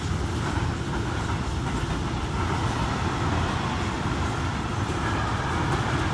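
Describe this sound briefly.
A freight train's locomotive sounds two horn blasts.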